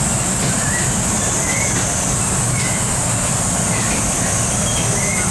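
Outdoor ambience: a steady high-pitched insect-like buzz with short chirps about once a second over a low hum, after a brief tone right at the start.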